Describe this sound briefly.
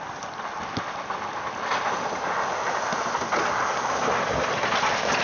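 Ford Bronco Everglades driving a wet rocky trail: tyres crunching and splashing over rock, gravel and puddles, with many sharp clicks.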